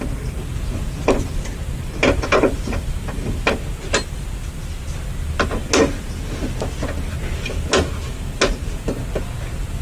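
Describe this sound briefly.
Steel Torx L-key on a door-lock screw in a car door's sheet-steel shut face, clicking as it is turned and re-seated: about ten irregular sharp metallic clicks over a low steady hum.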